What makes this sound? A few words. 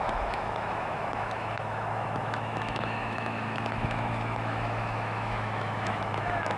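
engine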